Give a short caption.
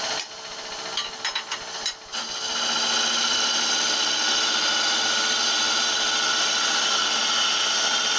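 A wood lathe running while a ball-turning jig's cutter cuts a spinning wooden sphere, a steady cutting noise over the machine's hum.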